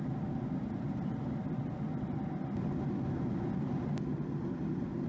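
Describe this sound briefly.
Steady cabin noise of a jet airliner in cruise: a deep, even rush of engine and airflow noise with a faint steady whine above it.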